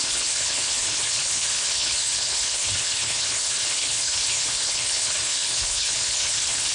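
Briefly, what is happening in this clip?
Flour-coated chicken leg quarters deep-frying in hot oil: a steady sizzling hiss.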